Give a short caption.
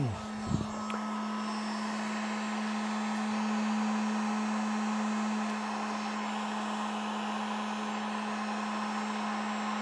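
Harbor Freight electric heat gun running steadily, a constant fan rush with a low hum, blowing hot air onto a stick of hot-melt glue to soften it.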